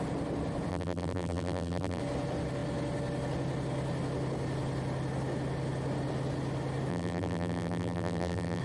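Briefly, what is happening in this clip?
KiHa 40 diesel railcar's N-DMF13HZI six-cylinder diesel engine running at a steady speed, a constant low drone heard from inside the car.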